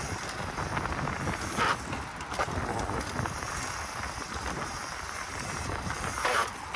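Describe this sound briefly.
Small electric dirt bike ridden over rough ground: wind buffeting the microphone over the rattle of the bike.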